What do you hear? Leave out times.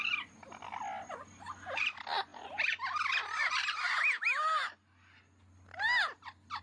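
Amazon parrots calling: clusters of short squawks and arching, whistled calls, one after another with brief pauses, over a steady low hum.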